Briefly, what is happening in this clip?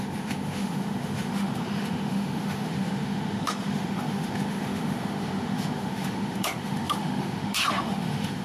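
A metal spoon clinking and scraping against a metal pan as shredded red cabbage and enoki mushrooms are stirred.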